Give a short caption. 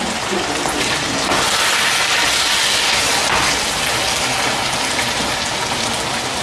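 Meat-pie filling of minced meat, potato and carrot sizzling steadily in a frying pan as it is stirred with a spoon.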